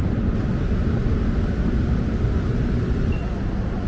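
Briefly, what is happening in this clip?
Low, steady rumble of a light-rail tram running on street track.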